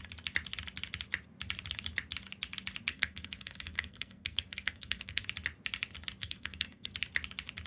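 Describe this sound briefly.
Fast, continuous typing on a Wind Studio Wind65 custom mechanical keyboard: a dense run of keystrokes.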